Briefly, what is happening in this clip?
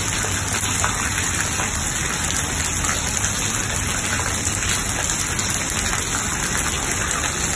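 Steady rain falling on garden shrubs and lawn: an even hiss with the patter of many individual drops.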